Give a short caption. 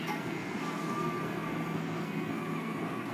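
Automatic car wash running: water and foam spraying and cloth brushes sweeping over a car, in a steady rushing noise over a constant low machinery hum.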